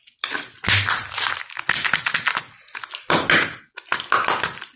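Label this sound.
plastic wrapper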